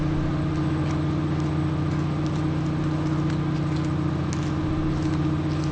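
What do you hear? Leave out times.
Engine running steadily, a low even drone.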